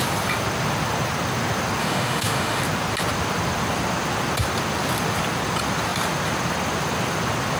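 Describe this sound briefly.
Five sharp, short knocks or snaps at uneven intervals over a steady faint hiss.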